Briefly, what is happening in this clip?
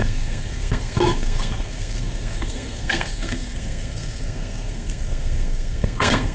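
Hot oil sizzling steadily around deep-fried chicken legs, with a few short sharp clicks.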